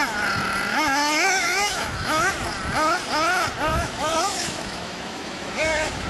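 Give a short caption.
Nitro RC buggy's small two-stroke glow engine revving up and down over and over as the throttle is worked.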